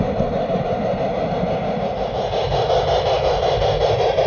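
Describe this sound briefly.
Model two-truck Shay logging train and its log cars running over the track, heard from on board: a steady rolling rumble and whir.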